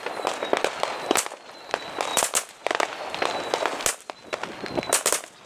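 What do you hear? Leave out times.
Firecrackers going off in rapid, irregular succession.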